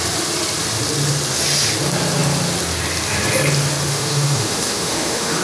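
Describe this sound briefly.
Sliced shallots frying in oil in a stainless steel pan: a steady sizzle, with a few faint clicks.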